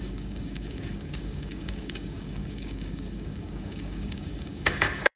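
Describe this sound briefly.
Light clicks and taps of a spoon and hands working over a metal oven tray, as olive oil is spooned and za'atar spread on raw dough rounds, over a steady low hiss.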